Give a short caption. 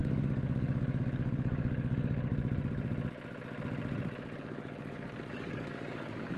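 A two-wheel walking tractor's single-cylinder diesel engine chugging as it hauls a loaded trailer through deep mud.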